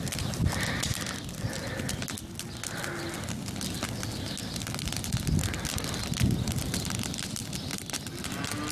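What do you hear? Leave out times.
Wood fire in burning pallets crackling and popping.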